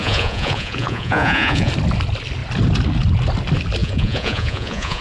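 Water sloshing against a small fishing boat's hull, with wind on the microphone, scattered knocks and clicks, and a brief hiss about a second in.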